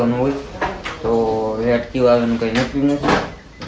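A man talking, with one short sharp clack about three seconds in.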